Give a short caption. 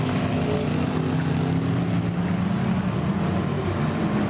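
Engines of several Bomber-class stock cars racing together, loud and continuous. Their overlapping pitches rise and fall as the cars accelerate and back off through the turns.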